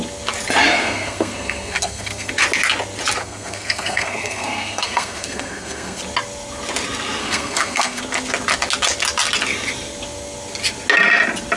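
Hard plastic clicking and clattering as a laptop charger's cracked-open case is handled and its halves pulled apart, with irregular sharp taps, quick clusters of clicks and a few scraping rubs.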